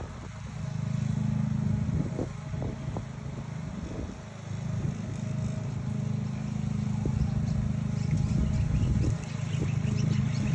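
Walk-behind lawn mower engine running steadily while cutting grass, its level rising and falling as it is pushed back and forth.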